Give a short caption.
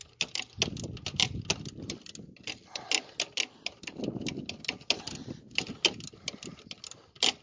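Socket ratchet clicking in quick, uneven runs as a bolt is turned to tighten the new serpentine belt's adjuster.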